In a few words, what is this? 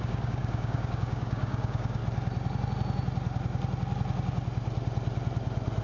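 motorcycle engine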